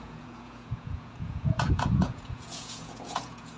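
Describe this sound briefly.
Plastic action figure joints and parts clicking as the figure is handled and posed.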